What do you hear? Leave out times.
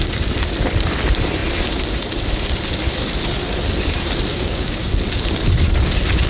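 Wind buffeting the microphone outdoors: an uneven low rumble with a steady crackling hiss over it.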